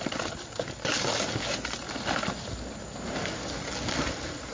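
Dry fan-palm leaves rustling and crackling as they are handled and stacked, in irregular sharp crackles, the loudest about a second in and again a little past two seconds.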